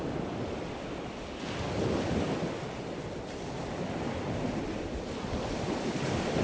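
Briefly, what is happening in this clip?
Water rushing and churning in a sea turtle rehabilitation tank.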